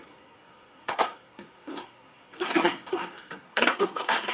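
Makeup palettes and cases clattering as a vanity drawer is rummaged through by hand. Irregular clicks and knocks, a few scattered at first, then two denser runs in the second half.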